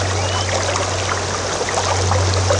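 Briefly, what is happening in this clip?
Steady rush of flowing river water from the Deschutes River.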